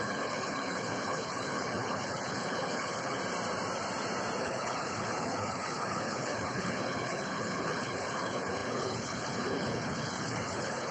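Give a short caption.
Freight train of tank wagons rolling steadily past: a continuous, unbroken noise of steel wheels running on the rails, even in loudness throughout.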